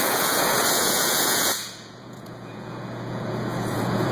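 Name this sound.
blow nozzle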